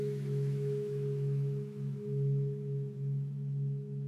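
Background meditation drone: a few steady low held tones, like a singing bowl or tuning fork, wavering slowly in loudness.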